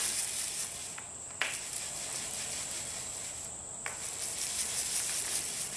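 A paint roller rolling through wet DuraTex roller-grade textured coating on a speaker cabinet, a crackly, sticky hiss in about three strokes with a short click between them.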